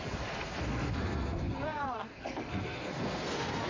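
Choppy lake waves breaking and washing up on a sandy beach, with wind buffeting the microphone. A voice calls out briefly about halfway through.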